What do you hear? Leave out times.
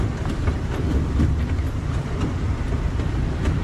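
Miniature train's open passenger car rolling along its track: a steady low rumble of wheels on rail, with scattered clicks from the wheels on the track.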